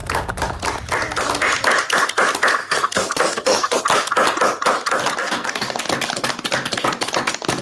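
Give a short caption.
Applause from many people clapping, recorded separately on home webcams and mixed together into dense, rapid claps.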